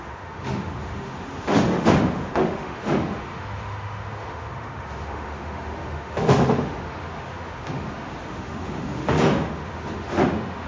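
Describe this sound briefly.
Pressure-treated lumber boards knocking and scraping as they are slid one by one into a pickup truck's bed. Separate wooden clunks come at irregular gaps.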